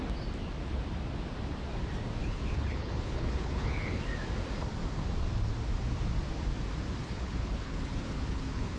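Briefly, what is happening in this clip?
Wind buffeting the microphone as a steady low rumble, with birds chirping briefly now and then.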